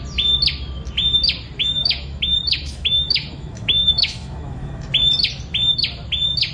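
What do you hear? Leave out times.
Caged prenjak singing.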